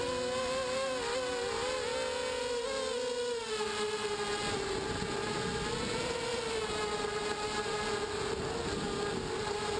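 QAV250 racing quadcopter's four brushless motors and propellers whining, heard from the camera mounted on the drone. The pitch wavers up and down with the throttle.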